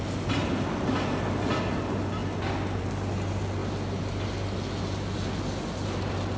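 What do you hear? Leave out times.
Robotic arc welding in a factory shop: a steady noisy hiss from the welding arcs and machinery over a constant low hum.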